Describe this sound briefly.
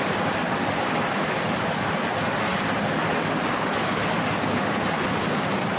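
Sikorsky S-61 helicopter's twin turboshaft engines and rotors running on the deck before lift-off: a steady high-pitched turbine whine over a constant rush of rotor and engine noise.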